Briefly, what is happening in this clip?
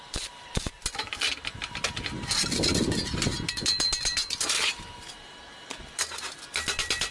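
Stick-welding arc on a steel shovel blade, crackling in short stop-start bursts as the rod fills a hole in the blade, with brief pauses between runs.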